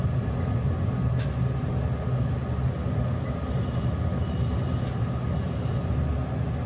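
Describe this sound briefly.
Loud, steady low machine rumble with a few faint steady tones above it, running without a break.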